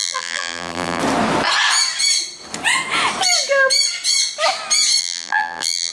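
Blue-and-gold macaw making a string of short squawks and chattering calls, with a rush of wing-flapping about half a second in.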